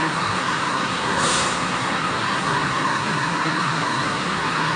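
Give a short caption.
Crane truck's diesel engine running steadily to drive the loader crane's hydraulics.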